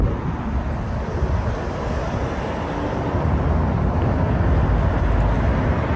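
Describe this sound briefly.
Steady road and wind noise inside a moving car.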